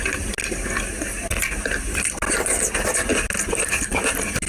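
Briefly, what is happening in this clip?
Close-miked chewing and wet mouth sounds of eating rice and curry by hand, with irregular clicks and the squish of fingers mixing rice on a plate.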